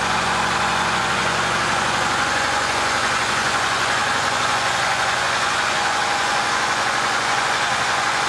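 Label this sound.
motorcycle engine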